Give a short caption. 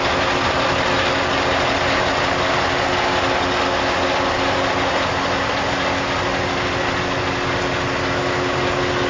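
Scania R730's 16-litre V8 diesel engine idling steadily.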